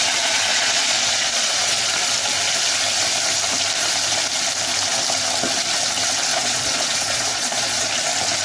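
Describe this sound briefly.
Fish pieces going into hot oil in a karahi.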